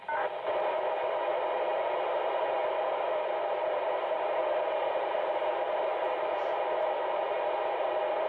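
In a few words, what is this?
CB radio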